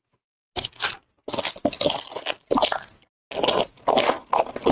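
Plastic wrapper of a trading card pack crinkling and tearing as it is pulled open by hand, in irregular crackly bursts with short pauses between.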